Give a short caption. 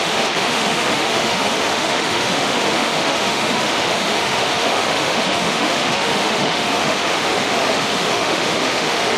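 Waterfall, a steady, even rush of falling water.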